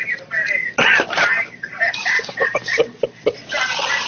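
Indistinct, low speech, with a short sharp burst of sound about a second in.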